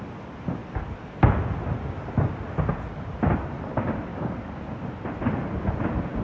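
Fireworks shells bursting in an irregular series of booms, the loudest about a second in, over a steady rush of background noise.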